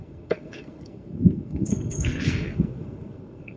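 Close handling noise as a small fish is lifted on the line and taken in hand: rustling and a few light clicks and knocks over a low rumble.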